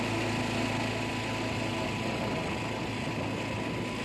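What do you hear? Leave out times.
Small engine of an old John Deere riding lawn tractor running steadily at a constant pitch while the tractor is driven.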